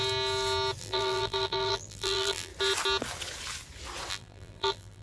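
Metal detector's target tone: one low, steady pitch sounding in a run of beeps of uneven length, long ones in the first half and short, choppy ones near the end, with a pause in between.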